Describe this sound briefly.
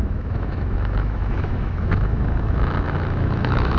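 Car driving along a road, heard from inside the cabin.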